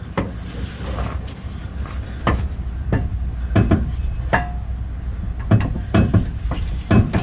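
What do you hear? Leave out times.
Scattered knocks and clicks of tools and metal parts being handled under a car while a power steering rack is fitted.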